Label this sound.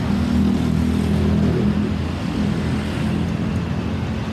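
road traffic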